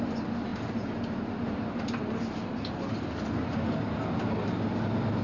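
Mercedes-Benz Citaro C2 city bus standing at a stop with its engine idling: a steady low hum that grows louder near the end.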